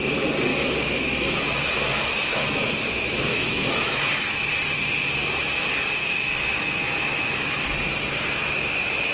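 Steady workshop machine noise: a constant high whine over an even hiss, with no change in level.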